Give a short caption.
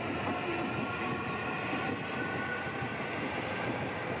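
JR Central 315 series electric multiple unit accelerating away from the platform.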